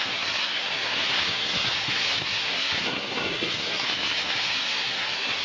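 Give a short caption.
Very heavy tropical downpour drumming steadily on a corrugated roof overhead, with strong wind gusting on the microphone.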